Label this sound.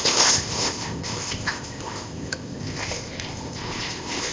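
crab shell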